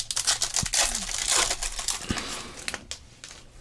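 A foil trading-card pack wrapper being torn open and crinkled by hand, with the loudest rips about one and one and a half seconds in, then fainter rustling.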